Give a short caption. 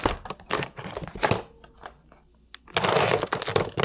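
Rustling of a black fabric bag as it is packed.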